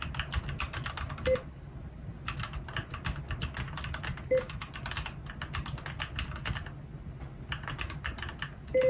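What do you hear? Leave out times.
Fast typing on a Keychron Q2 mechanical keyboard.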